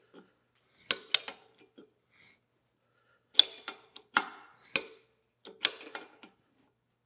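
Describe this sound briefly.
Hand tap wrench turning a tap to cut threads in a blind tap-drilled hole.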